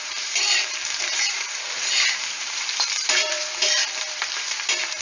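Chopped onions and a bay leaf sizzling in oil on a tava, with a steel spatula scraping and stirring them several times; the onions are being sautéed until soft.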